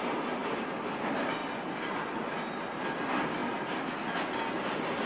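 A train running on the rails: a steady rumble with occasional faint clicks from the wheels.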